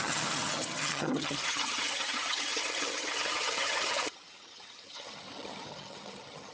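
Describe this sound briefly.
Water running steadily from a bamboo pipe into the wooden trough of a monjolo water-powered hammer.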